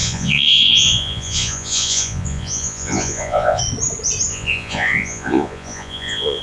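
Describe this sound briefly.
Small birds chirping in quick, high calls.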